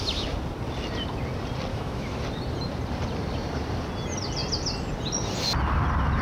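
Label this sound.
rubbing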